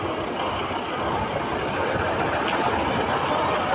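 Buses running at a bus stand, a steady rumble of engines and traffic noise with no single event standing out.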